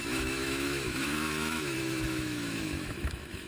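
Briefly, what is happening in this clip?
Race quad's engine running hard at race pace, its pitch rising and falling again and again as the throttle is opened and rolled off.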